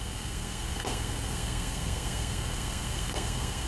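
Phottix Mitros speedlight fired twice at half power: two short sharp clicks a little over two seconds apart, the gap being the flash's recycle time, over faint room tone.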